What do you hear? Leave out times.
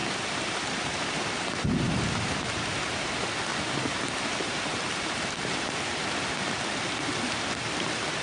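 Heavy rain falling steadily, a dense even hiss.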